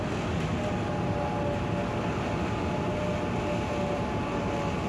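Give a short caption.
Tram running, heard from inside the car: a steady rumble of wheels on rails and motors, with a high whine held at one pitch that bends briefly now and then.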